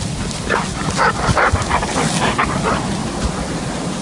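Heavily pregnant Weimaraner panting: a quick, irregular run of about half a dozen short breaths in the first half of the clip, then quieter.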